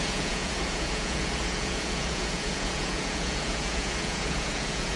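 Steady, even rushing noise with a faint steady hum under it, holding at one level throughout.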